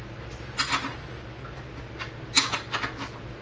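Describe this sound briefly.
A few separate sharp metallic clicks from a ratchet wrench and drain plug as the hydraulic tank's drain plug is loosened, over a steady low hum.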